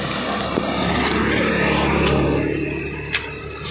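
A motorbike's engine passing on the road, growing louder through the middle and fading near the end, with a sharp tap about half a second in.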